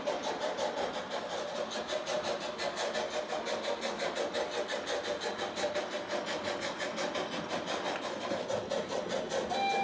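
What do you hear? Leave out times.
Gauge 0 model steam locomotive running with steam sound, its exhaust chuffing in a rapid, even beat.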